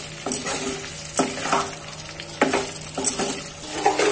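Wooden spatula scraping and turning fried cauliflower florets through sizzling masala in a nonstick kadai, about five strokes over a steady light sizzle.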